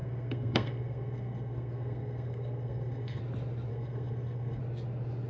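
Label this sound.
brass castings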